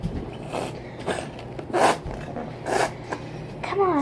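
Plastic packet of paint crinkling and rasping as it is handled and opened, in several short scratchy bursts; the loudest come about two seconds in and a second later.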